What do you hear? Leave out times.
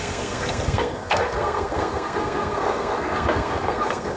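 Truck-mounted borewell drilling rig running as it drills.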